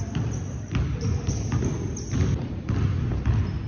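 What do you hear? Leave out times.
Basketballs bouncing on a hardwood gym floor, a string of sharp thuds echoing in the large hall, with short high squeaks between them.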